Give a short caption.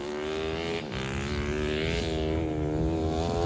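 Dirt bike engine riding in close over gravel.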